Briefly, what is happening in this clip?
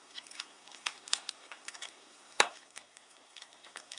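Handling noise from a small cordless one-handed chainsaw being worked on as its chain is adjusted: scattered clicks and knocks of plastic and metal against a cardboard sheet.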